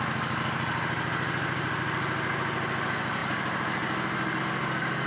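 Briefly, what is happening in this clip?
A few clicks.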